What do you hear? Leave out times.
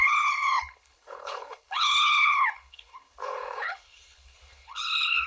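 A cat chewing and licking a treat off a stick, faint scattered wet clicks.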